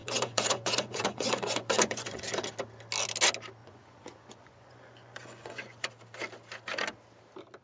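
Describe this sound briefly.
Quarter-inch socket ratchet clicking in quick runs with pauses between, as the screws holding the instrument cluster in the dash are turned out.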